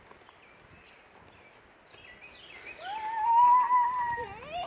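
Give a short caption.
Children squealing on a swing.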